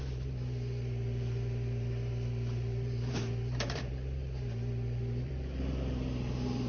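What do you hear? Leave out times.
Mini excavator's diesel engine running steadily while it digs and swings bucketfuls of soil, its note shifting slightly in pitch as the arm works. A few sharp knocks.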